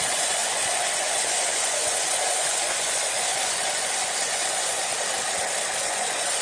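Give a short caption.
Steady running noise of a horizontal band sawmill.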